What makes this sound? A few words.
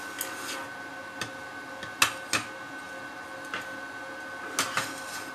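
power supply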